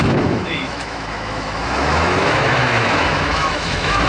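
A motor vehicle's engine running and revving, with a sharp knock shortly after the start and a second smaller one about a second in; the engine note dips, then climbs again in the second half.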